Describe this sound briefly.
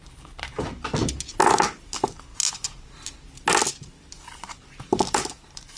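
Rune stones clicking and knocking against one another and on the cards as they are gathered up by hand.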